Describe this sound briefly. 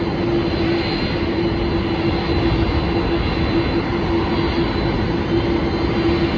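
Boeing 747 freighter's four jet engines running at taxi power.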